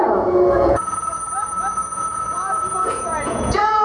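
A telephone ringing in a playback soundtrack: a steady ring that starts about a second in and cuts off shortly before the end, after a brief bit of voice.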